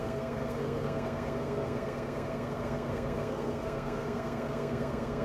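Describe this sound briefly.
Ceiling light-and-fan combo exhaust fan running, a steady hum over an even whoosh of air with no change.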